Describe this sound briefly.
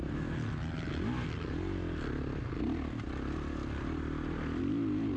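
Motocross dirt bike engine ridden hard, revving up and down continuously.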